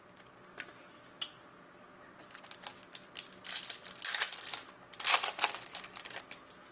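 Foil trading-card pack wrapper crinkling and tearing open, then the cards being slid out and handled: a run of small crackles and rustles, with louder bursts about three and a half and five and a half seconds in.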